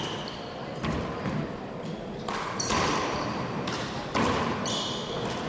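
A 40x20 handball rally: the rubber handball is struck by hand and smacks off the walls and wooden floor in about six sharp, echoing impacts. Short high squeaks of court shoes on the wooden floor come between the hits.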